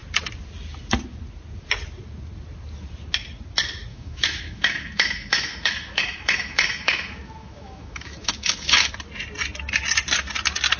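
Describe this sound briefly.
A knife blade cracking and cutting open giant African land snail shells.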